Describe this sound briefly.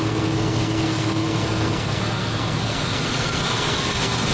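1998 Ford Ranger's 4.0-litre OHV V6 idling steadily after a jump start, running on the battery alone because its failing alternator is not charging.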